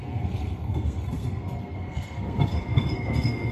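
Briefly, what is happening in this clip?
GVB Urbos 15G tram approaching and pulling into the stop.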